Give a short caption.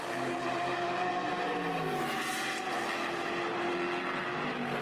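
IMSA GT and prototype race cars passing one after another at full throttle. Their engine notes climb and drop back again and again as they shift up through the gears, with several cars overlapping.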